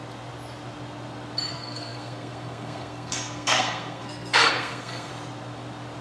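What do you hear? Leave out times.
CNC saw-blade sharpening machine running with a steady hum while it moves a carbide-tipped circular saw blade into place for its probe to measure the teeth, with several sharp metallic clicks and clanks.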